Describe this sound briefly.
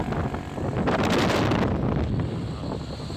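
Road noise from a vehicle driving close beside heavy trucks: gusty wind and rumble.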